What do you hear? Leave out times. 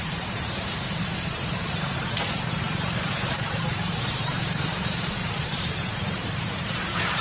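Steady outdoor ambience: a high, even insect drone over a low steady hum, with a few faint ticks.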